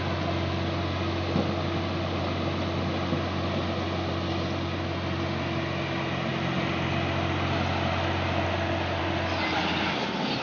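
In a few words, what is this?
tractor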